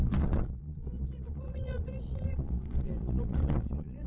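Wind buffeting the microphone of a camera on a parasail rig high over the sea: a steady low rumble with two sudden loud blasts, one about half a second in and one near the end. Voices talk faintly under it.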